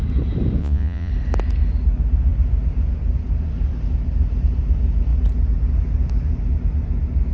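Steady low rumble on a cruise ship's open deck at sea: strong wind on the microphone over the ship's running noise and rushing wake, with a couple of faint clicks in the first two seconds.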